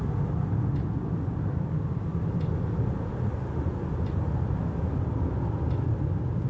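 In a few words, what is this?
jet airliner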